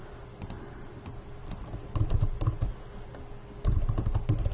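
Typing on a computer keyboard: faint, scattered key clicks, with quicker runs of keystrokes about two seconds in and again near the end.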